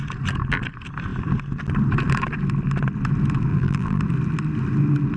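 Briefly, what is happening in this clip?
Mountain bike descending a dirt trail, heard from a helmet camera: a steady rush of wind and tyre rumble, with rattles and knocks over bumps.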